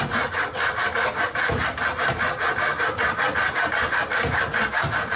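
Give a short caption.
Hacksaw cutting through metal Schluter tile-edge trim held in a plastic miter box, in quick, steady back-and-forth strokes.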